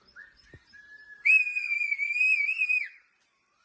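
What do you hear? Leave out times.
A person whistling at pigeons circling overhead: a couple of short, level whistles.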